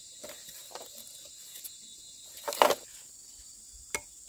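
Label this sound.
wood chopping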